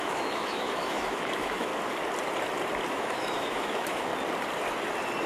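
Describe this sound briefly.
Steady rushing of flowing creek water, with a few faint, short high chirps now and then.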